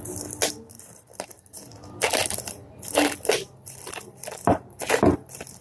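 Thin protective plastic wrap crinkling and tearing as it is pulled off a Wyze Cam, with two sharp knocks near the end as the small camera is set down on the table.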